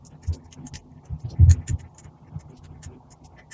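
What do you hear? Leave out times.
Light scraping and tapping of wooden finger-jointed panels being handled on a workbench.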